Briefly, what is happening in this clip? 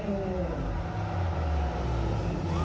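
Diesel semi-trucks, one a Kenworth T800, launching at full throttle in a drag race.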